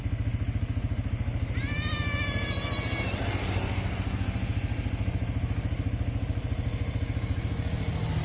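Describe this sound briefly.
Honda ATV engines running steadily as a line of four-wheelers rides past.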